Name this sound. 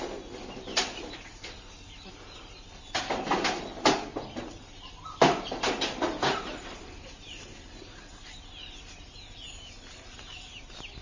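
tree branches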